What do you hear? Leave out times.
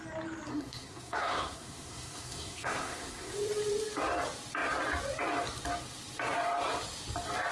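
Chopped onion sizzling in hot sunflower oil in a nonstick frying pan.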